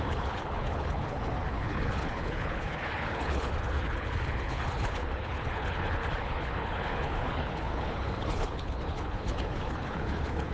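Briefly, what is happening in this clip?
Riding a NIU KQi3 Pro electric scooter: steady wind rumble on the microphone mixed with road noise, with motor traffic around.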